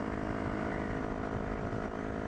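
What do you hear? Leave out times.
Yamaha WR125X supermoto's single-cylinder four-stroke engine under way, heard from the rider's helmet over steady wind rush.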